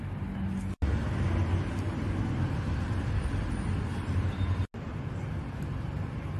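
Steady background noise, a low rumble with hiss. It drops out abruptly twice, about half a second in and about four and a half seconds in.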